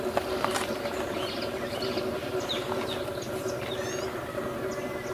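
Outdoor natural ambience: small birds give short, high chirps, several of them quick falling sweeps, over a steady low hum, with a few faint clicks near the start.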